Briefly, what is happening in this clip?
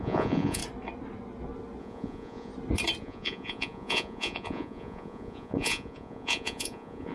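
Scattered metallic clinks and scrapes as a chainsaw muffler and its metal cover are fitted and the muffler nuts are turned with a socket wrench.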